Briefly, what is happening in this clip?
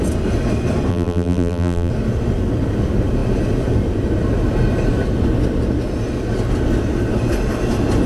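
CSX double-stack intermodal freight train passing: a steady rumble of steel wheels on rail, with light scattered clicking as the cars roll by.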